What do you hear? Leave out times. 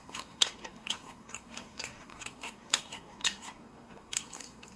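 A person biting and chewing extra-crispy fried chicken.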